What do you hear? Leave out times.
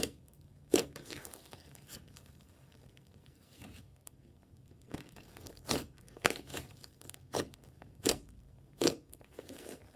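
Thick green slime being squeezed and kneaded by hand, giving irregular clusters of sharp wet pops and crackles as air pockets in it burst.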